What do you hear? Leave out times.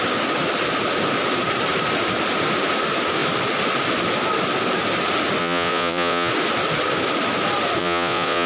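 Curtain waterfall and the river rapids below it rushing in a loud, steady, unbroken wash of falling and flowing water.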